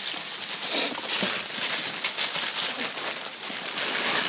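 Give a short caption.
Irregular crackling and rustling of dry leaf litter under footsteps, as mandrills and the person filming move across the forest floor.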